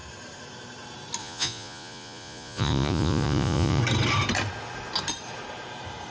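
Two light metallic clicks of brass cases, then the homemade annealing machine's electric motor starts about three seconds in and runs with a steady hum for about two seconds, with brass cases clinking against the metal near its end.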